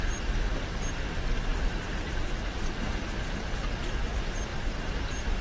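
Steady water noise of the river lapping and gurgling around a drifting boat's hull, with a few faint ticks.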